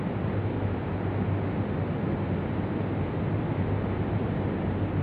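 Steady road and engine noise of a moving car: an even hiss with a low hum beneath it, unchanging throughout.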